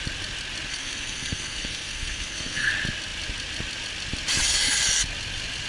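Truck engine idling steadily under the hood. About three-quarters of the way through, a loud hiss of under a second as the vacuum hose comes off the brake booster and air is sucked into the open hose: good, strong intake vacuum.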